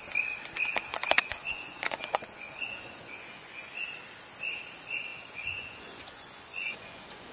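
Steady high-pitched chorus of rainforest insects, with a chirp repeating about twice a second and a few clicks in the first couple of seconds. It cuts off suddenly about seven seconds in.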